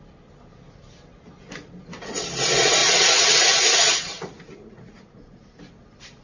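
Nuova Simonelli Oscar espresso machine's steam wand being purged: a loud hiss of steam starts about two seconds in and stops sharply about two seconds later as the steam knob is opened and closed. A few light knocks from the knob and wand being handled come before and after.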